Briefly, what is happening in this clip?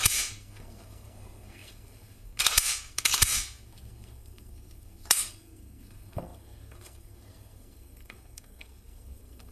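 A handgun being handled.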